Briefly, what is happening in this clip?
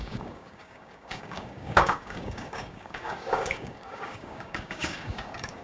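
Kitchen handling sounds: glass dessert dishes clinking as they are set down on the counter and a spoon knocking against a stainless saucepan, about half a dozen separate sharp knocks.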